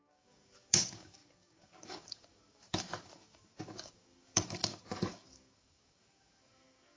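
Clear orange slime squeezed and stretched by hand, giving a string of sharp wet clicks and pops. The loudest comes about a second in and the rest come in a cluster over the next four seconds.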